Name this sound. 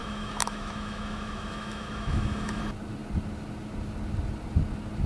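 mechanical hum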